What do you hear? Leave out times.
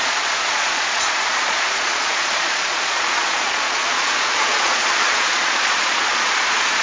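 Steady rushing hiss of rain, with faint, slightly wavering whines from electric railcars moving through the station.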